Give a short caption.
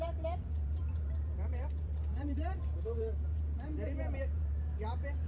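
Steady low rumble of an idling vehicle engine, with people talking and calling out in short bursts over it.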